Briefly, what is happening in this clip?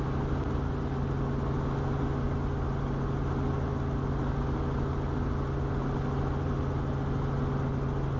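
Robinson R44 helicopter heard from inside its cockpit during takeoff and climb-out: the steady drone of its piston engine and main rotor.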